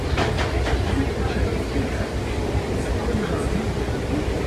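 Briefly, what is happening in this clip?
Merseyrail electric train heard from inside the carriage.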